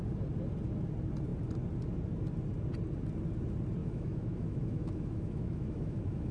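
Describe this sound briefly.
Steady low cabin rumble of a Boeing 777-300ER airliner, air and engine noise heard from an economy seat, with a few faint clicks.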